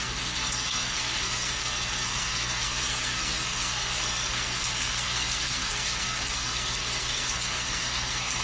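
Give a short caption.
Water trickling and bubbling steadily in a Tetra Waterfall Globe aquarium, with many small bubble pops and ticks, over a low steady hum.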